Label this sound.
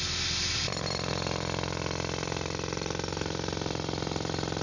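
jackhammer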